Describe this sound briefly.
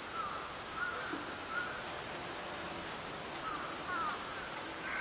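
Steady, high-pitched drone of a summer cicada chorus, with short falling bird calls repeating over it.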